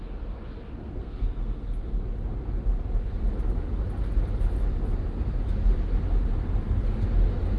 Ln., Wenlin Rd., Shilin Dist., Taipei City - Next to the MRT
Next to the MRT, Next to the MRT, Traffic sound, The sound of birds